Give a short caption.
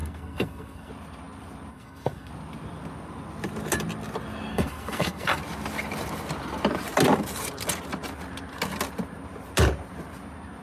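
Truck centre console lid being opened, rummaged in and shut: four sharp knocks.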